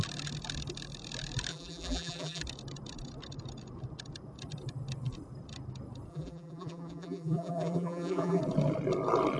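Steady low hum and road noise of a moving vehicle picked up by its dashcam, with scattered light clicking; the noise grows louder and rougher near the end.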